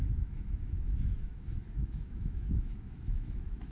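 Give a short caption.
Wind buffeting a camera microphone outdoors, a low rumble that rises and falls in gusts.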